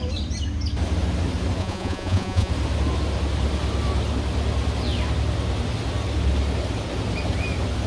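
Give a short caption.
A few short bird chirps.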